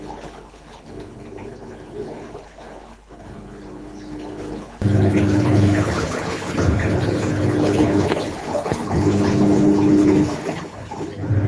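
Haier top-loading automatic washing machine agitating on its heavy wash: the motor hums in spells of a second or two, with short pauses as the pulsator reverses, over water sloshing in the drum. The sound gets suddenly louder about five seconds in.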